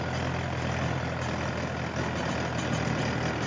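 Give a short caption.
Mahindra 575 DI tractor's four-cylinder diesel engine running steadily under load while pulling a rotavator through the soil, growing louder as it draws closer.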